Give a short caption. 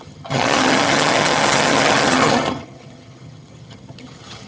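Serger (overlock machine) stitching a neck band onto a knit T-shirt in short runs.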